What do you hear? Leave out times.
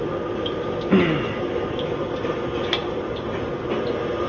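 Fu yung hai egg omelette deep-frying in a wok of hot oil, the oil sizzling steadily. A metal spatula scrapes and knocks against the wok a few times.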